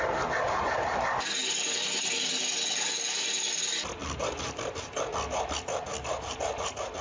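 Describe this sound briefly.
Wooden handle of an antique meat grinder being sanded by hand with sandpaper: repeated back-and-forth rasping strokes of abrasive on wood.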